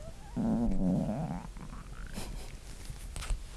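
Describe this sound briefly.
Human stomach and intestines gurgling, busy digesting a large amount of probiotic lactic-acid drink.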